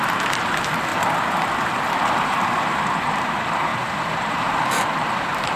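A Nissan Navara pickup truck's engine running steadily as the truck reverses slowly, with a sharp click about five seconds in.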